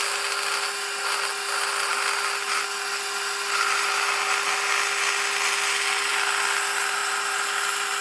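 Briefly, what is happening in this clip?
Bandsaw running and cutting a pine board along a curve: a steady motor hum under the noise of the blade in the wood, which swells and eases as the board is fed.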